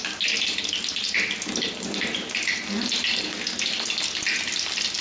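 Battered jackfruit rind pieces deep-frying in hot oil in a wok: a steady, dense crackling sizzle.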